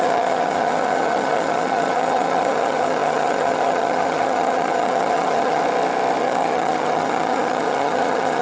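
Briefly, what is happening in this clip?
Home cotton candy machine's electric motor spinning its heated head, a steady quiet hum with a faint whine.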